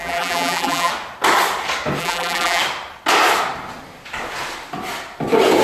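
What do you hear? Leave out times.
Repeated scraping strokes of a metal drywall taping knife smoothing joint compound over reinforced corner tape on a plasterboard corner.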